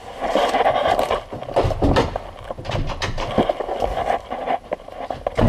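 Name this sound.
camera handling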